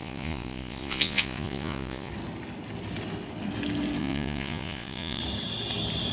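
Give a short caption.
Thick tomato pizza sauce simmering and bubbling in a hot kadai.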